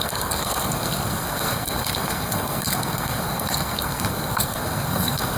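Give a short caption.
Wood campfire crackling over a steady low hiss, with a pot of potatoes boiling.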